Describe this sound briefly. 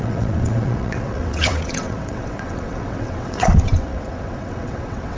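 Water dripping and splashing as it is ladled from one glass mixing bowl into another.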